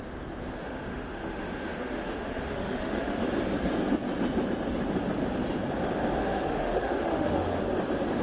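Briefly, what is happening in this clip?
Model railroad cars rolling on HO-scale track.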